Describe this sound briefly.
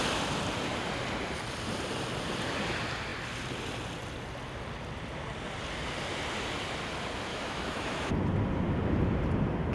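Surf and wind on the shore.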